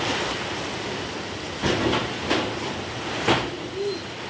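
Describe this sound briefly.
Steady hiss of heavy rain.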